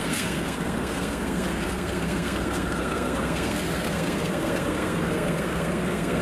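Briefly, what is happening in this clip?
SM42 diesel-electric shunting locomotive running under way.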